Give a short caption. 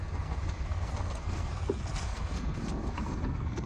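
John Deere tractor's diesel engine idling steadily with a constant low rumble.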